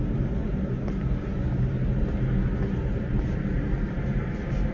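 Steady low rumble with a hum in it, the background noise of an outdoor city space, with a few faint ticks.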